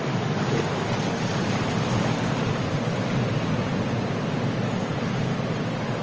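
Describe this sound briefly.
Ocean surf breaking on a rocky shore.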